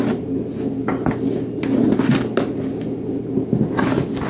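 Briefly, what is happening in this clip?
Sneaker soles stepping on a wooden floor and crushing a piece of bread: scattered short crunches and taps, over a low steady hum.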